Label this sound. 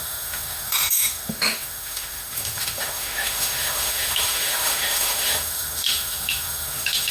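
spatula stirring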